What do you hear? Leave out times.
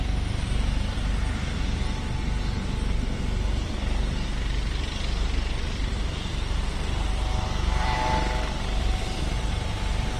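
Airbus Helicopters AS365 Dauphin twin-turbine helicopter running on the ground with its rotors turning before take-off. A steady low rotor beat sits under a turbine whine that comes and goes.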